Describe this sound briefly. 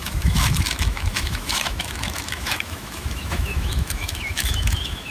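Outdoor ambience.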